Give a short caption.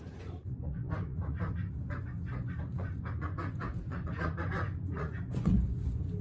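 Chickens clucking in a coop while a pitchfork scrapes and knocks as soiled straw bedding is forked into a wheelbarrow.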